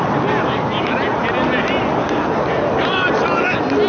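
Indistinct overlapping voices of players and spectators across an open field, with a few louder calls near the end.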